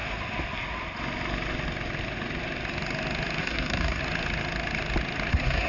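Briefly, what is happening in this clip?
Racing kart engine running hard through a lap, heard from a camera mounted on the kart.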